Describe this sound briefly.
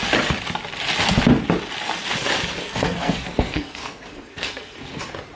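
Packaging being handled: paper and plastic wrapping rustling and crinkling as a boxed toy is unwrapped and lifted out of a cardboard shipping box, with irregular knocks and bumps of cardboard.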